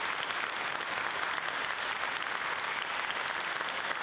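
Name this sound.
applause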